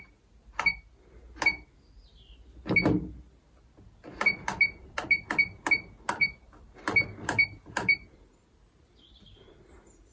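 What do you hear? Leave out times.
Control panel of an Electrolux QuickWash QWC commercial washing machine giving a short click-beep for each step as its rotary knob is turned, about twenty in all: quick runs of several steps broken by pauses.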